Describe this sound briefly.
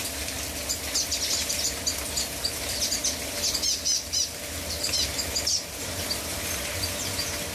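Small birds chirping in short, high, repeated notes over a steady hiss of rain falling on foliage.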